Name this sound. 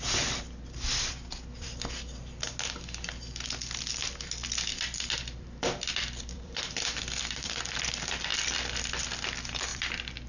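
gym chalk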